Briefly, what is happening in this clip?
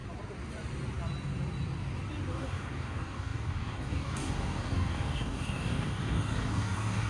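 Steady street traffic and engine noise with a low hum, and indistinct voices in the background.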